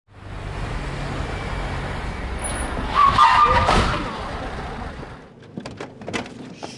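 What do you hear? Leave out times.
Car engine running.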